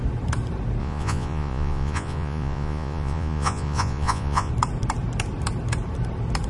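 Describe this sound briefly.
Relays in a PLC clicking as they are switched on and off from its touchscreen.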